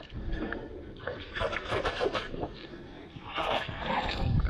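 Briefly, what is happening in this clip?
Water splashing and streaming off a fish keepnet as it is pulled out of the river, in several separate bursts.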